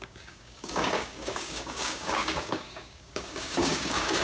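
Handling noise from groceries being moved about: rustling and soft knocks, with a thump a little under four seconds in.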